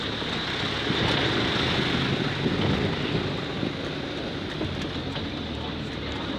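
Engine and road noise of a moving vehicle, heard from its open back, with wind rushing over the microphone.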